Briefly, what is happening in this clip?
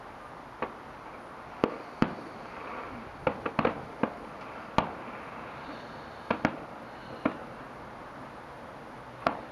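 Aerial fireworks shells bursting: a string of sharp bangs at irregular intervals, some coming in quick clusters of two or three, each with a short echoing tail, over a steady background hiss.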